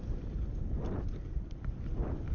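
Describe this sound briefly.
Wind buffeting a chest-mounted microphone over the rumble of a mountain bike riding a trail, with frequent knocks and rattles from the bike over bumps.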